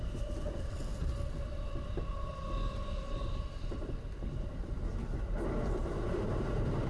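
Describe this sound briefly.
Electric commuter train running at speed, heard from an unused cab at the coupling between two units: a continuous rumble of wheels on rail with a steady whine.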